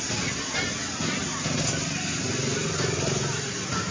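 Background voices of people talking, unclear and not close, over a motor vehicle engine running steadily.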